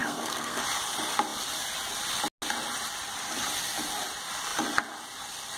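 Chicken masala sizzling in a nonstick kadai while a ladle stirs it, with a few short scrapes and knocks of the ladle on the pan; the masala is being cooked down until dry. The sound cuts out for an instant about halfway.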